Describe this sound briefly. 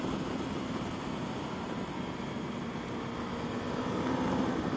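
Aprilia Tuono V4 sport bike's V4 engine at speed on a racetrack, over a steady rush of wind. Its pitch rises and falls with throttle and gear changes.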